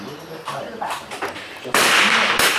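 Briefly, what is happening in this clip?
.22 LR smallbore rifle shots from several shooters.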